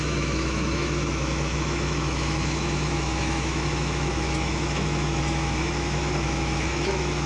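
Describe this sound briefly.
Diesel engine of a Hitachi excavator-based pile-driving rig running steadily, a constant hum with a faint wavering whine over it.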